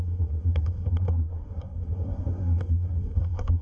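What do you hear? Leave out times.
A mountain bike descending a dirt forest trail at speed, with frequent knocks and rattles over bumps, under a steady low rumble of wind on the camera's microphone.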